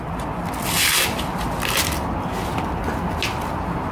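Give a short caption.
Dried coconut husk being pried and torn apart by hand: a series of separate sharp cracks and fibrous tearing scrapes.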